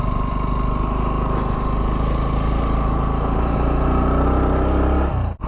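Single-cylinder motorcycle engine running under way, the engine note rising steadily over about two seconds as the bike speeds up. The sound cuts out abruptly near the end.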